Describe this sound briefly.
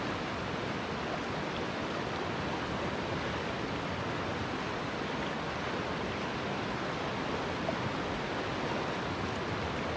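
Steady rush of a fast, shallow river running over rocks and riffles.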